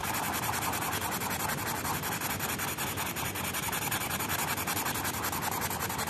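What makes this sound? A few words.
blender pencil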